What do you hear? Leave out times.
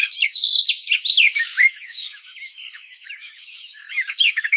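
Garden warbler (Sylvia borin) singing.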